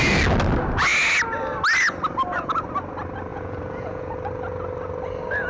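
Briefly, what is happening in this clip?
Young women screaming on a fast fair thrill ride, four loud screams over a rush of wind on the microphone.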